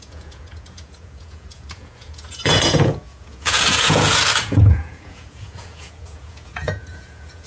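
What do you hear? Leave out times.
Hard metal tools and small parts clattering and rattling on a workbench, in three bursts.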